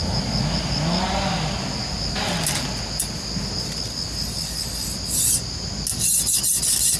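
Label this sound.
grill scraper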